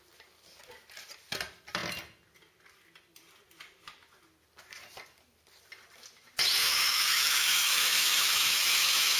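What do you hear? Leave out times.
A few knocks and clatters.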